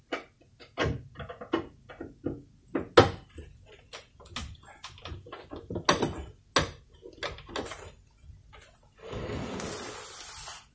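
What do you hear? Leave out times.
Irregular clicks and knocks of hand work on a wardrobe with a hanging sliding-door track.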